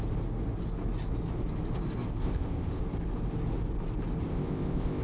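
Combine harvester cutting and threshing grain, heard from inside the cab: the engine and threshing machinery run with a steady, loud drone.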